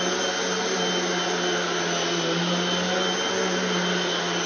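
Hoover WindTunnel Tempo UH30301 bagged upright vacuum cleaner running steadily on carpet: an even motor hum with a rush of air.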